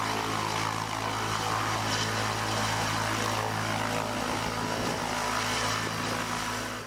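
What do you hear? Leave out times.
Helicopter's turbine and rotor running steadily as it lifts off from a helipad and climbs away.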